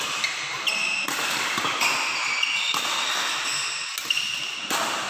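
Badminton rally: rackets striking the shuttlecock and players' shoes squeaking and thudding on the court mat, in a string of sharp hits and short high squeaks.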